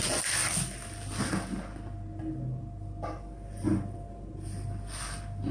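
A kitchen knife and wooden cutting board being handled: a brief scrape about half a second in, then a few faint, widely spaced knocks of the knife on the board as green onion stalks are cut.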